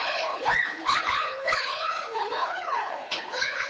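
Children's high-pitched voices calling out and chattering over one another, with pitch swooping up and down.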